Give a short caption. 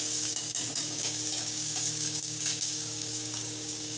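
Chopped onions and cumin sizzling in hot oil in a kadhai, with a spatula stirring, scraping and tapping the pan.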